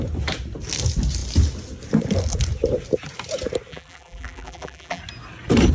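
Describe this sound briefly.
Footsteps across a grass lawn, with irregular thumps and knocks from a hand-held phone as it swings.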